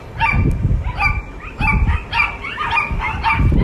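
A dog whining and yipping in a quick series of short high calls, about two or three a second, with wind buffeting the microphone, which grows louder near the end.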